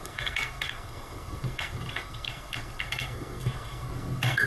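Light, irregular plastic clicks and taps as a Thunderbolt 3 (USB-C) cable plug is handled and pushed into the side port of an HP Spectre x360 laptop, with the sharpest pair of clicks near the end.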